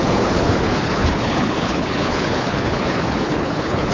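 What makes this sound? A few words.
river rapid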